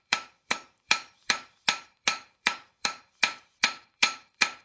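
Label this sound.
hammer on anvil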